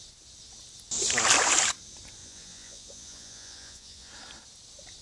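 Fishing reel's drag buzzing for just under a second as a hooked carp runs and pulls line off. It starts and stops abruptly about half a second in.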